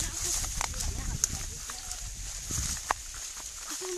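Footsteps and the crackle of dry maize leaves as people walk through a field, over a low rumble of wind or handling on the microphone and a steady high hiss. A few sharp crackles stand out.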